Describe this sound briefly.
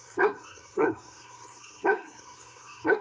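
Dog barking.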